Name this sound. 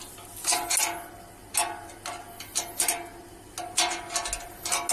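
metal handling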